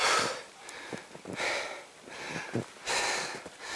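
A hiker's heavy breathing while climbing through deep snow: three faint breaths about a second and a half apart.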